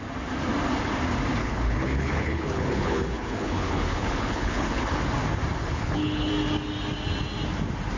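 Rain and car traffic on a flooded street, tyres swishing through standing water, with a car horn sounding steadily for about a second and a half past the middle.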